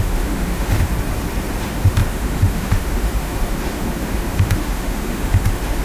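Computer mouse clicking, single clicks at irregular intervals, over a steady low background hum.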